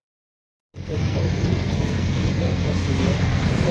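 Silence for about the first second, then a steady low rumble of an idling car engine with people talking in the background.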